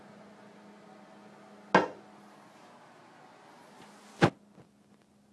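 Two sharp clacks about two and a half seconds apart from a plastic toilet lid being raised and knocking against the tank. A steady low hum runs underneath and fades out after the second clack.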